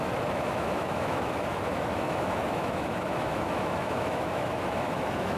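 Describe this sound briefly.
Steady engine and airflow noise inside a KC-135R Stratotanker in flight.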